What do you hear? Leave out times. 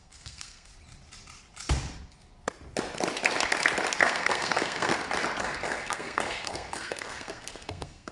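A 3x3 speed cube being turned rapidly during a solve.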